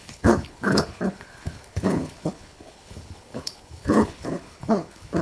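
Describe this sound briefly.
Pembroke Welsh Corgi puppy barking at a hand in play, short high calls in quick runs with brief pauses between them.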